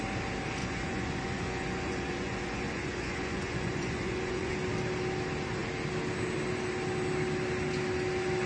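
A PP/PE board extrusion line running: its roller drive motors and gearboxes hum steadily, with a constant tone over a dense machinery noise.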